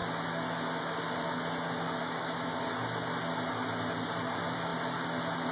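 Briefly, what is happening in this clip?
Steady low hum under a faint even hiss, with no distinct events.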